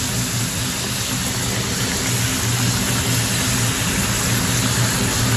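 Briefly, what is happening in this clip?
A kitchen fan running with a low steady hum.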